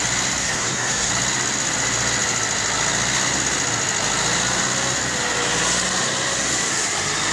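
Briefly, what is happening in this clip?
Universal 650 tractor's four-cylinder diesel engine running hard under heavy load, its pitch wavering up and down as it pulls.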